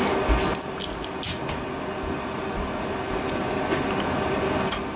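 3D-printed ABS support material crackling and snapping as fingers peel it off a printed figurine: a quick run of sharp little clicks about a second in, faint scratching after, and one more snap near the end.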